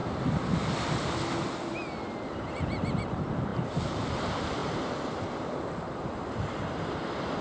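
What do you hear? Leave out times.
Surf washing on a sandy beach, with gusts of wind rumbling on the microphone.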